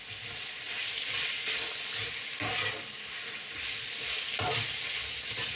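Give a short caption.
Sausage and ham frying in a pan with a steady sizzle.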